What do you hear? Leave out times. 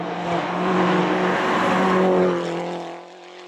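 Mini Cooper JCW race car's four-cylinder engine revving hard up the hill. Its pitch climbs and drops sharply at each upshift.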